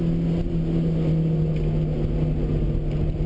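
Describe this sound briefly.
Turbocharged Datsun Bluebird race car's four-cylinder engine heard from inside the cabin under hard driving.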